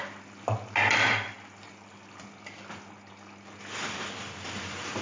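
A few sharp clatters of a wooden spatula against a plate as raw chicken pieces are pushed off into a pot of simmering curry, in the first second and a half; then a steady hiss of the liquid bubbling in the pot from about four seconds in.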